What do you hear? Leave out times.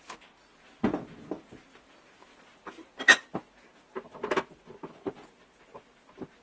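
Metal saw parts being handled and fitted by hand on a wooden bench: scattered clicks, taps and knocks of metal on metal and wood.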